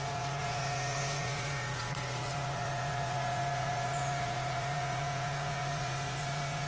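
A steady hum made of several held tones, with a single sharp click about two seconds in.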